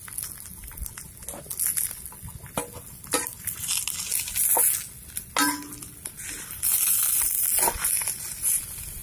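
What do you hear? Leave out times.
Chicken burger patties frying in a pan over an open wood fire: irregular crackles and pops, with several louder stretches of sizzling hiss.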